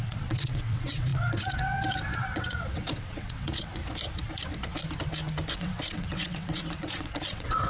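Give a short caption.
Hand tools working on old motorbike parts: irregular sharp metallic clicks and taps, some in quick runs, over a low steady rumble.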